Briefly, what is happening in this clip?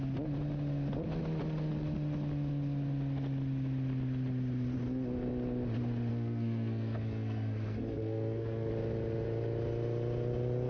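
Gen 2 Suzuki Hayabusa's 1340 cc inline-four running under way, with wind rushing past.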